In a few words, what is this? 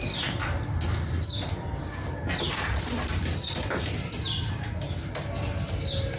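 pigeon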